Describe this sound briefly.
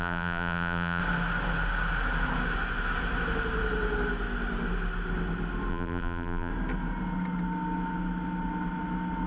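Zero SR electric motorcycle pulling away and accelerating.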